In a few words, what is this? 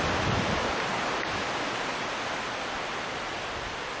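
wind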